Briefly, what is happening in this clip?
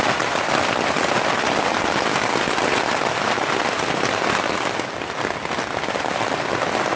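Heavy rain pelting a tent's fabric in a strong wind, heard from inside the tent as a loud, dense crackle of drops.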